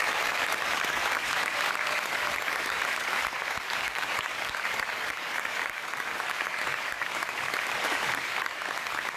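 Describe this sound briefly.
A large audience applauding.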